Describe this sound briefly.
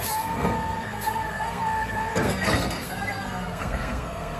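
Automated side-loader garbage truck (a Labrie Automizer) running on its diesel, with sharp air-brake hisses and knocks as it stops at the carts.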